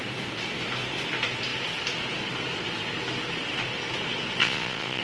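Sliced onions sizzling steadily in hot oil as they are tipped into the wok, with a few light clicks, the sharpest about three-quarters of the way through.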